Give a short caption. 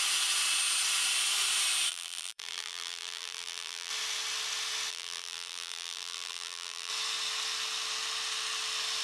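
Electric 800 W, 100 mm angle grinder running free with no disc fitted: a steady high whine at its no-load speed of about 13,000 rpm.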